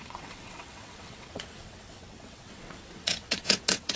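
A small dog stirring under blankets: mostly quiet, then four quick, short noises in a row near the end.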